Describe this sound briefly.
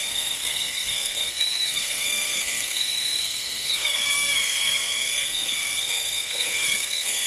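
Small benchtop table saw running, its motor whining steadily while boards are fed through the blade to cut 45° mitres. The whine dips slightly in pitch several times as the blade takes the wood.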